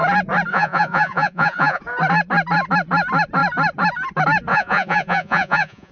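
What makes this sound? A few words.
snow goose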